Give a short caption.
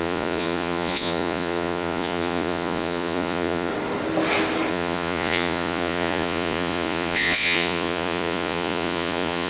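Steady hiss of a propane torch heating a cast iron exhaust manifold.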